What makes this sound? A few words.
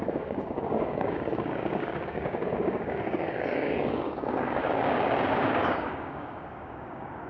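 crackling blasts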